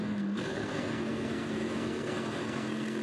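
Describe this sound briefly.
Mega mud truck engines revving hard through a mud pit, the engine pitch repeatedly dropping and climbing again as the throttle is worked and the tyres churn.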